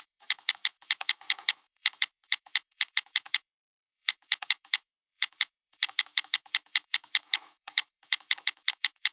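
Light keyboard typing clicks: quick keystrokes about five a second, in runs of several with short pauses between.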